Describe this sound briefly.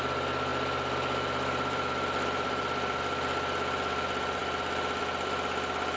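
Electric sewing machine stitching through a quilt.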